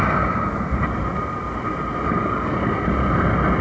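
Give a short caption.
Motorcycle engine running while riding along a road, mixed with wind and road noise.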